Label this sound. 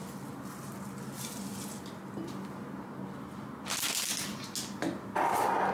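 tap water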